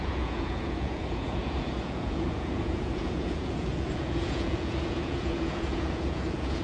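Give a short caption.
Boeing 787 jet engines running at taxi power as the airliner rolls past: a steady hum with a held tone.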